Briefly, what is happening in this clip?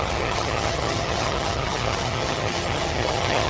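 TEM2U shunting diesel locomotive's engine running steadily as it hauls a train of freight wagons and approaches.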